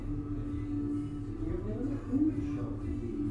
wien x - steirerhof
steirerhof, senefeldergasse 25, 1100 wien
Wien, Austria, 15 February, 21:20